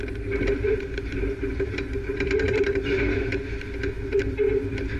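Electron beam irradiator line running with a steady machine hum, overlaid with irregular sharp ticks and snaps as the acrylic plate under the beam discharges its built-up charge. The loudest snaps come about three seconds in and just before the end.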